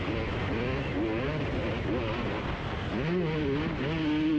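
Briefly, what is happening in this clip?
2006 Honda CR250 two-stroke 250 cc motocross engine heard from on board, revving hard, its pitch rising and falling over and over as the bike is ridden through sand holes.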